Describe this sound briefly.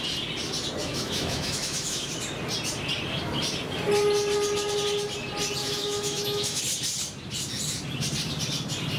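A flock of budgerigars chattering and warbling without a break.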